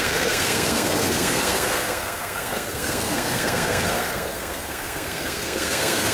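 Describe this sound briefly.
Ocean surf.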